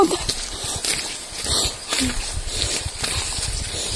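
Wind buffeting a handheld phone's microphone in uneven low rumbling gusts, with a few faint clicks of handling. A woman's voice is heard briefly at the very start.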